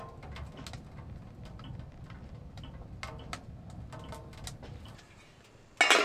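A wood fire burning in a Mt.SUMI AURA wood stove: a low steady rumble with scattered crackles and pops. Near the end there is a short, loud metallic clatter as a metal pot lid is lifted.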